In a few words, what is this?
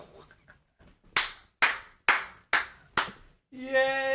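hand clap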